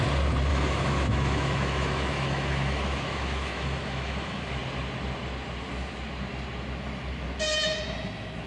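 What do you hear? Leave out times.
Czechoslovak diesel locomotive T 499.0002 'Kyklop' approaching, its engine a low rumble that dies away.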